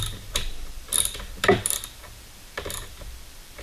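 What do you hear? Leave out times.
Hand ratchet clicking in short runs and metal parts clinking as the nut holding the steering damper bracket is tightened.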